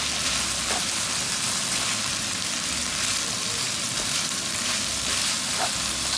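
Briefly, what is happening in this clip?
Green beans and ground beef sizzling steadily in a hot non-stick pan as they are stir-fried, with scattered clicks and scrapes of a spatula against the pan.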